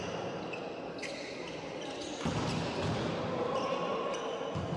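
Volleyball rally in an echoing hall: the ball struck a few times and shoes squeaking on the court, over players' and spectators' voices.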